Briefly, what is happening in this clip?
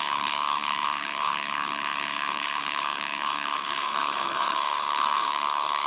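Milwaukee M18 Fuel impact driver hammering at full speed under heavy load, driving a 1/2-inch by 10-inch lag bolt into treated timber.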